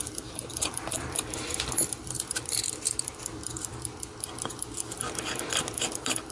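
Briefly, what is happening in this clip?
Sicura calibre BFG 158 mechanical watch movement ticking fast and evenly as its balance runs, with a few louder clicks of pegwood and tools against the movement. A clothes dryer hums steadily underneath.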